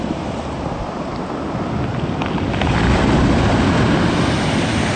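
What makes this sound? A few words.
sea waves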